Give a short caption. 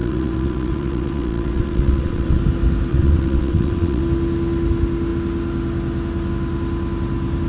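A Duramax 6.6 V8 turbodiesel in an International CV515 tow truck, running steadily with a low rumble and a constant hum.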